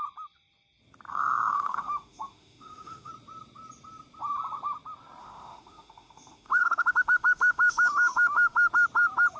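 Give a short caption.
Zebra dove (perkutut) cooing: a series of short rolling coos and rapid trilled phrases, repeated with short gaps between them. A faint steady high-pitched whine runs underneath.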